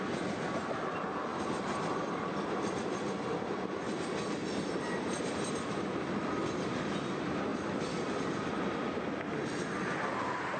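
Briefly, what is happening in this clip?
Freight cars of a Norfolk Southern train rolling steadily past, steel wheels clicking over the rail joints. A faint high wheel squeal comes and goes, falling slightly in pitch.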